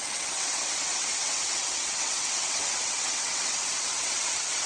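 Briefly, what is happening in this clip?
Waterfall.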